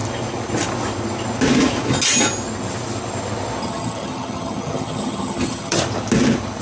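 Kitchen clatter: three pairs of short, sharp knocks, like cookware or a cupboard being handled, over a steady low hum.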